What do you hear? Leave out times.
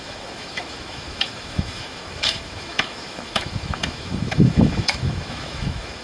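Metal garden rake dragged through loose, dry soil: scattered sharp clicks as the tines strike stones and clods.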